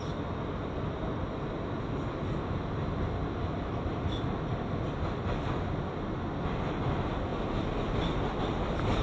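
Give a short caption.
R160 subway car with Siemens propulsion, heard from inside the car while running: a steady rumble of wheels on the rails with a few faint clicks.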